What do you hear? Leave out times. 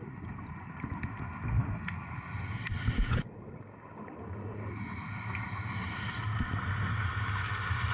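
Underwater scuba breathing.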